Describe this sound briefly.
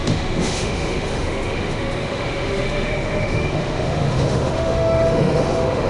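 Tram running on its rails: a steady rumble under a rising electric whine from the traction motors as it gathers speed.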